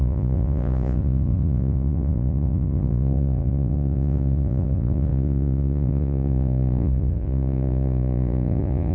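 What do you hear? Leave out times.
KTM 1290 Super Adventure's V-twin engine running under way, its pitch rising and falling a little with the throttle.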